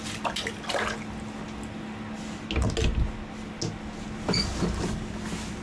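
Scattered light knocks and wet, slushy splashing from handling at a slush-filled ice-fishing hole, over a steady low hum.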